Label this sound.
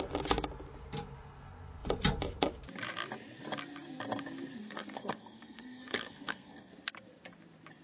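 metal pipe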